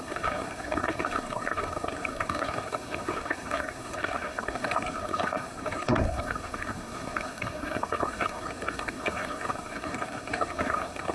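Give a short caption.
Paddle strokes dipping and splashing in lake water, with many small irregular drips and splashes.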